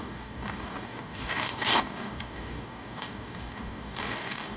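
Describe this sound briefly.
Fingertips tapping and pressing on a cracked, unresponsive tablet touch screen, with light crinkling of the loose cracked glass.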